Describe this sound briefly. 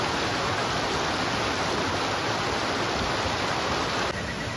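A clear mountain river running and babbling in a steady, even rush.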